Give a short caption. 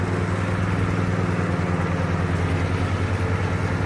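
Ariens zero-turn riding mower's engine running at a steady speed while mowing grass: an even low drone.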